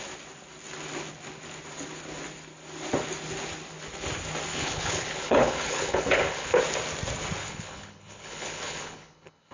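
Clear plastic bag crinkling and rustling as it is worked off a turntable, with a few sharp knocks, the loudest about halfway through.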